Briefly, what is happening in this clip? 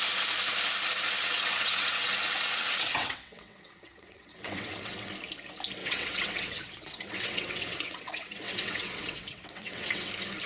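Simpson Esprit 550 top-load washer.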